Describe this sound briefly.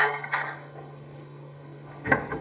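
A small metal square being slid and set against a steel bar and aluminium sheet, giving short scrapes and knocks.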